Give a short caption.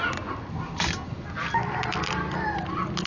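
Raw blue crabs being pulled apart by hand: sharp cracks and snaps of shell.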